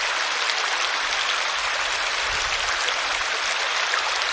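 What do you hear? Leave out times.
Babbling brook.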